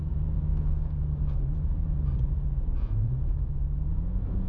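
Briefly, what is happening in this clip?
BMW M5 E34 Touring's S38B38 3.8-litre straight-six running at steady cruising revs, heard from inside the cabin.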